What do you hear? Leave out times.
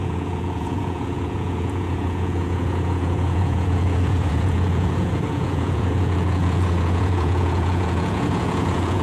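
Engine running steadily with a low hum, growing gradually louder.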